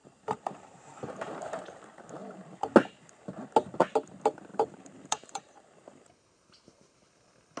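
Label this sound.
fishing tackle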